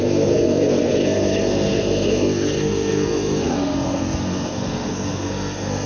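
Engine of a sewer-cleaning machine running steadily, its tone sinking a little about three and a half seconds in as if easing off load. A few faint bird chirps come over it in the first half.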